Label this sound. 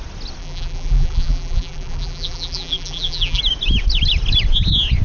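songbird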